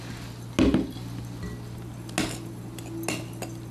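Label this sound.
ice cubes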